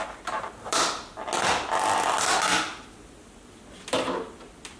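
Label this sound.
plastic container lid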